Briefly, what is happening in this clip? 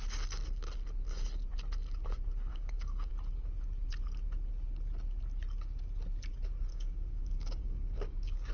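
A person chewing and biting into rice noodles and crisp raw cabbage.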